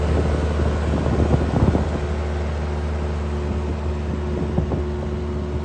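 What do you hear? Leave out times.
Bobcat skid-steer loader's diesel engine running steadily under load, driving a hydraulic rotary sweeper brush that scrubs grit off a gravel base course.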